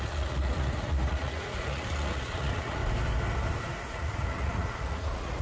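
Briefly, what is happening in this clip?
Road traffic heard from a moving motorbike: a steady low engine rumble as it rides past a queue of container trucks and cars.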